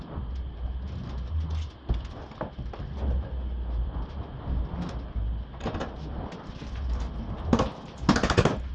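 Hand work on a car's front suspension: scattered knocks and clatter of parts and tools being handled, with louder rattling bursts about five and a half seconds in and again around seven and a half to eight and a half seconds in, over a steady low workshop hum.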